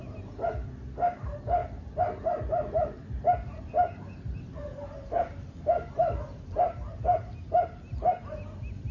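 Ducks calling in a run of short, nasal quacks, about two a second, repeated unevenly throughout.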